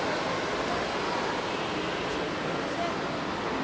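Shopping-mall hall ambience: a steady wash of noise with indistinct voices in the background.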